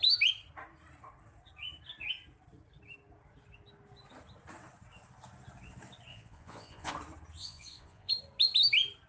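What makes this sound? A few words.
bulbul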